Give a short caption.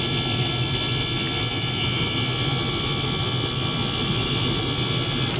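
Small water-circulation pump and ultrasonic bath running together: a steady low hum under a high, many-toned whine.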